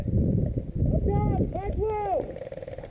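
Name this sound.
voice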